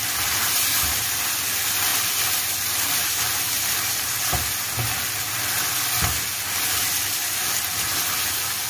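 Bitter melon sizzling in its sauce in a non-stick wok as it is stirred with a spatula, a steady frying hiss. A few short knocks of the spatula against the pan come midway.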